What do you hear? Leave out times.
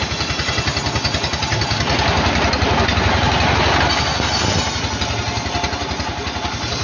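Diesel engine driving a sawmill bandsaw, running steadily.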